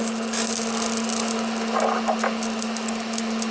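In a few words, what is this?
desoldering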